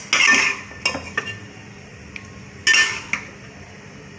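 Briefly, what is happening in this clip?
A metal spatula scraping and clanking against a metal cooking pot as cooked mutton is spooned onto fried onions and tomatoes.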